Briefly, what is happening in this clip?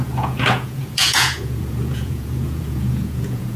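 Soft, intermittent rustling and handling noises from hands sorting diamond painting supplies.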